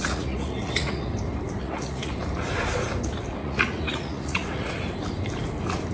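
A person chewing and eating noodles close to the microphone: quiet, irregular wet mouth clicks and smacks.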